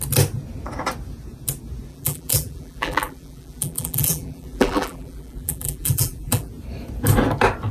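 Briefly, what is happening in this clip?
Small metal magnetic balls clicking and snapping together as rings of them are picked up and stacked into a cylinder.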